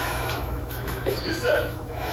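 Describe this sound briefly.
A person breathing hard and gasping with exertion between burpee reps.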